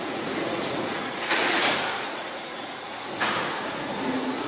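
Berlin U-Bahn train standing at the platform with its sliding doors closing: a loud air hiss about a second in, then a sharp knock about two seconds later, over the steady hum of the underground station.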